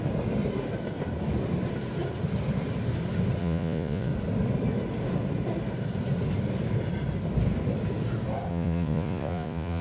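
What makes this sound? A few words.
freight train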